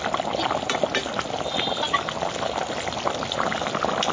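Egg curry gravy boiling in a steel kadhai: a steady bubbling with a scatter of small pops, and a couple of sharper clicks about a second in.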